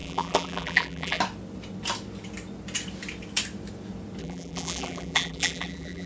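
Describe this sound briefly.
Hand-held manual can opener cutting around the rim of a metal vegetable can: scattered small metallic clicks and scrapes.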